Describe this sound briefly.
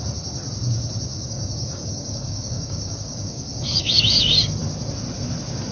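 Steady high-pitched insect chorus.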